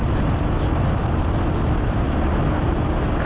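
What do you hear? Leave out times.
Steady engine and road noise from a moving vehicle, with a faint constant hum and no distinct events.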